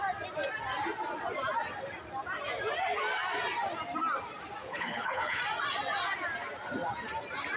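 Chatter of many people talking at once, a crowd of students and teachers whose voices overlap so that no single speaker stands out.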